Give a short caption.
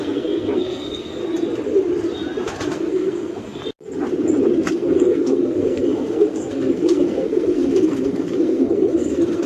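Banarasi domestic pigeons cooing continuously, several birds' low coos overlapping.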